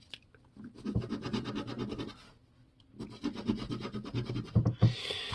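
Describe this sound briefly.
A coin scraping the scratch-off coating from a lottery ticket in three bursts of rapid back-and-forth strokes, with short pauses between them.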